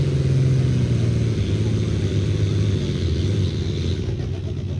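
Pulling tractor's diesel engine running hard at high revs under full load as it drags the weight sled down the track, a steady loud engine note that eases slightly near the end.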